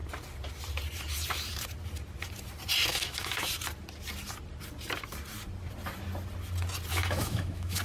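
Thick paper pages of a handmade journal being turned by hand, rustling and flapping as each leaf is flipped over, loudest about three seconds in.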